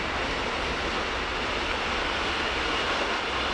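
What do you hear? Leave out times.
A freight train of container and tank-container wagons rolling past on the rails, with steady wheel rumble and clatter.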